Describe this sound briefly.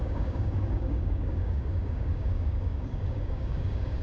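Freight train cars loaded with waste containers rolling past, a steady loud rumble of steel wheels on rail.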